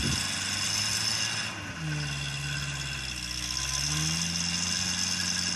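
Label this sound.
electric winch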